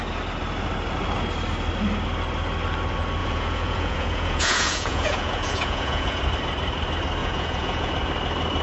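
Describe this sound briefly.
Peterbilt 377 truck tractor's diesel engine idling steadily.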